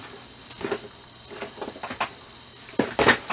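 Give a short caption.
Model kit boxes and plastic parts being handled: scattered clicks, knocks and rustling.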